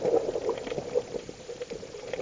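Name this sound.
water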